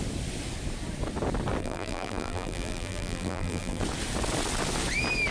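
Sea of Azov surf breaking and washing up a shallow sandy beach, with wind buffeting the microphone. About five seconds in, a short high call rises and falls.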